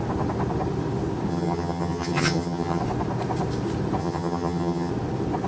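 Light clicks and taps of a knife blade and its pivot being handled and set into a small clamp, with a cluster of sharp clicks about two and a half seconds in. A steady low hum runs underneath.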